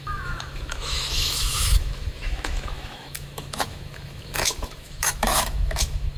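A metal ladle scraping and clinking against a metal camping pot while stew is served into a bowl: a scrape about half a second in, then a run of sharp clinks and taps.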